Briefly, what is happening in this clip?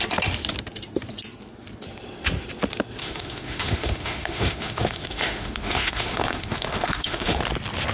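A black plastic poly mailer bag being handled, crinkling and rustling in irregular bursts, with a few sharper knocks in between.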